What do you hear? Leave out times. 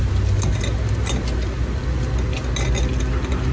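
Small clicks and light rattles of a flood light fixture and its hardware being handled and fitted overhead, over a steady low rumble.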